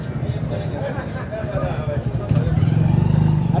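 Street bustle: men talking in the background over a low engine-like rumble, which swells louder about two and a half seconds in.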